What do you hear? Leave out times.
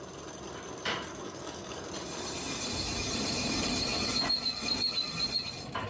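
Machine-shop noise.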